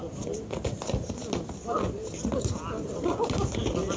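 Irregular thuds of a basketball bouncing and players' sneakers hitting a hard outdoor court during play, the loudest hit about three and a half seconds in, with players' voices calling faintly between them.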